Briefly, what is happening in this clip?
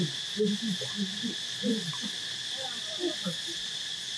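Steady, high-pitched insect drone, faint, with short, low, irregular calls scattered through it.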